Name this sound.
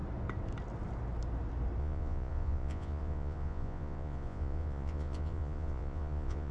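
screwdriver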